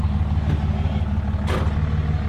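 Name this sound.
diesel truck engine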